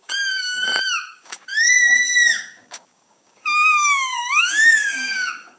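A toddler's high-pitched squeals: three drawn-out cries, the last one dipping in pitch and then rising.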